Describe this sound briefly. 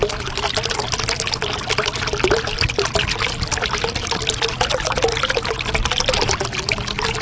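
Fresh-water spring spilling from between rocks into a shallow pool: a steady pouring, trickling splash of falling water.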